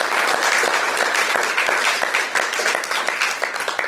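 Audience applauding: dense clapping that thins a little and cuts off suddenly about four seconds in.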